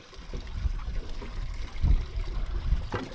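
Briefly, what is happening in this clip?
Water trickling and splashing.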